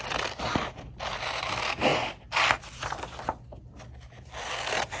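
Scissors cutting through construction paper: a run of irregular scraping cuts with short pauses between them as the paper is turned along the curve.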